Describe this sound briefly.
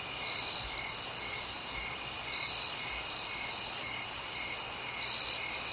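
Night insect chorus: crickets trilling steadily.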